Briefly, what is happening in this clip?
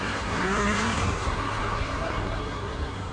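Engine of a 2008 Polaris Sportsman ATV fitted with snow tracks, being ridden.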